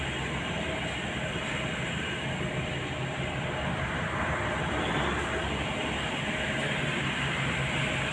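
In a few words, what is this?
ship engine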